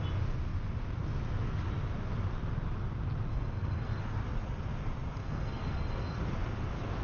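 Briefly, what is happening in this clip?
Steady city street traffic, motorbikes and cars running past.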